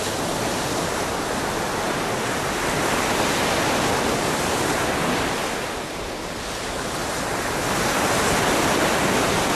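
Ocean surf: a steady rushing wash of waves that eases off about five and a half seconds in and swells back up a couple of seconds later.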